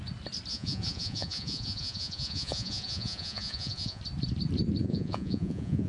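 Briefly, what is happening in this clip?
Cleaver chopping on a round wooden chopping board in short, sharp knocks at an uneven pace.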